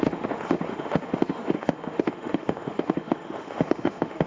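Aerial fireworks going off in quick, irregular succession, several sharp bangs and pops a second.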